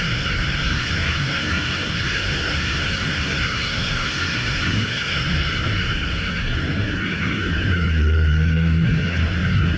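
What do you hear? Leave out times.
Audi Quattro A2 Group B rally car's turbocharged five-cylinder engine under hard driving, heard on board, over a steady high hiss.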